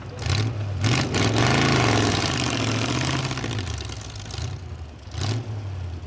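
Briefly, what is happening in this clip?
A GAZ-66 trial truck's engine revving hard again and again, rising and falling with short breaks off the throttle, as the truck works nose-down in a deep pit.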